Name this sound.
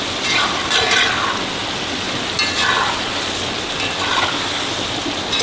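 frying food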